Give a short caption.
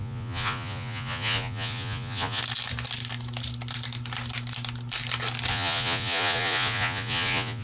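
Foil wrappers of Panini Prizm basketball card packs crinkling and crackling as the packs are handled, in bursts of louder rustling.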